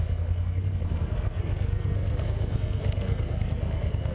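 1983 Yamaha XVZ12TK Venture's V4 engine running steadily as the motorcycle rides along a dirt trail.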